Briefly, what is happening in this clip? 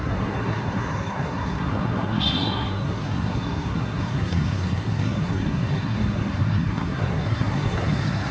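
Steady distant rumble of an Airbus A320neo's CFM LEAP-1A jet engines as the airliner climbs overhead, blended with road traffic noise.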